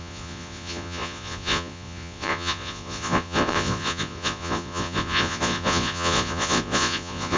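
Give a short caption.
Hands fitting a banana plug, washer and nut through a rubber grommet in an empty metal paint can: scattered small clicks, taps and rattles of metal parts against the can.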